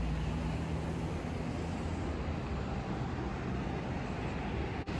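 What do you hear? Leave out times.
Steady roar of the Horseshoe Falls, a dense rushing-water noise.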